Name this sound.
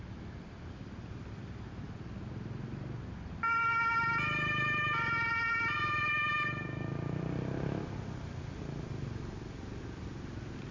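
alarm gong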